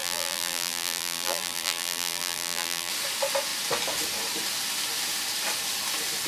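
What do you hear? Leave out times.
Chicken breast cutlets frying in oil in a pan: a steady high sizzle, with scattered short knocks.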